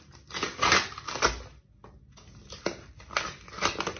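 A small white packet rustling and crinkling as it is opened by hand to get the card out, in a series of irregular crackles, the loudest about a second in.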